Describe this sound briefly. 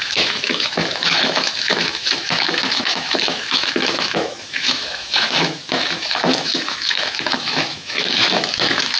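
Spoon stirring thick batter in a plastic bowl: a fast, irregular run of soft scrapes and wet clicks against the bowl. The batter is still a little too thick.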